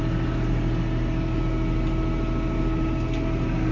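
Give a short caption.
Kubota L3560 tractor's diesel engine running steadily, heard from inside the cab while the front loader with grapple pushes into a brush pile.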